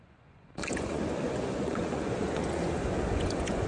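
Shallow river water running over stones, a steady rushing that starts about a second in after a brief silence, with a few small splashes and clicks.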